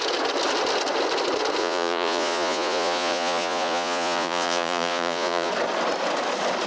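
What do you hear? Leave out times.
Ryko Velvet Touch 2000 automatic car wash running over the car, heard from inside the cabin.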